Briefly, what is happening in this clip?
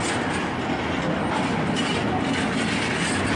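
Freight train of bogie hopper wagons rolling past at steady speed. The wheels clatter over rail joints in a continuous run of knocks, with a few brief high wheel squeals.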